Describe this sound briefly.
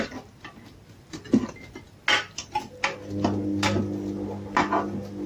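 A cooking utensil clinking and scraping against a pan in irregular, sharp knocks, as when stirring a sauce.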